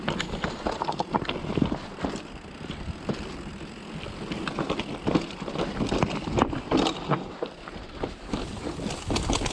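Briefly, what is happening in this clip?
Mountain bike clattering down a rough stone trail: tyres on rock, with the chain and frame rattling and many irregular knocks.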